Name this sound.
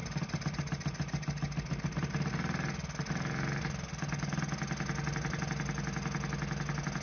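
motorcycle engine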